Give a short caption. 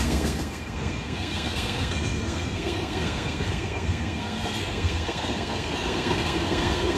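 Freight train rolling past close by.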